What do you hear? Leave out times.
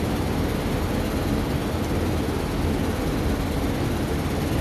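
A steady low drone of machinery running evenly, with no rhythm or change in pitch.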